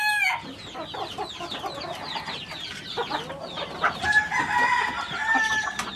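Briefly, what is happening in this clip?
Roosters crowing.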